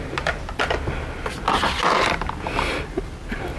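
Plastic makeup pens and tubes clicking and rattling against each other as a hand rummages through a plastic storage drawer, with a louder clatter about one and a half seconds in.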